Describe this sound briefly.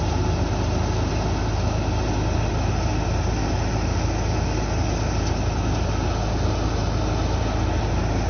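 Massey Ferguson 260 Turbo tractor's diesel engine running steadily under load, driving a large wheat thresher through its PTO shaft, the thresher drum spinning as it threshes wheat.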